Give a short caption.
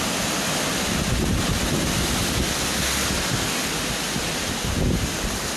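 Sea surf breaking and washing over rocks, with wind buffeting the phone's microphone in low rumbling gusts.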